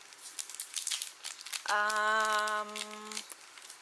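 Foil wrapper of a Pokémon TCG booster pack crinkling and tearing as it is ripped open by hand, with many short crackles. In the middle a voice holds one hummed note for about a second and a half.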